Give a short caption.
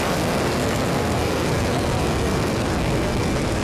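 Loud, steady rushing roar on a high-power rocket booster in flight.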